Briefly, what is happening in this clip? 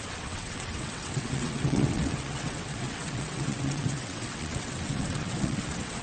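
Thunderstorm: steady rain hissing, with rolling thunder rumbling in several low swells.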